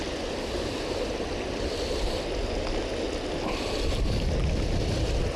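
Steady rush of shallow creek water running over a low weir and rocks, with wind rumble on the microphone that grows stronger about three and a half seconds in.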